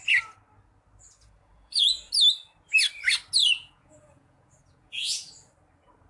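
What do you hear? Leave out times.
Caged leafbird (cucak ijo mini) singing in bursts. The phrases are made of quick, sharply falling whistles and chips.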